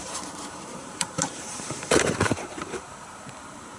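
Two short sharp clicks about a second in, then a louder knock with a brief rustle around two seconds, over a faint steady hiss that is all that remains near the end.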